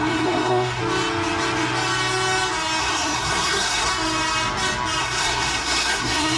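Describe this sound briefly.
Trucks in a slow convoy driving past with their horns and air horns sounding over and over, several at once, over the low running of their engines. It grows louder as the trucks come closer.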